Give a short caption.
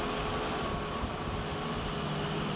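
Four-wheel-drive ute's engine running as it drives through sand and a shallow creek crossing.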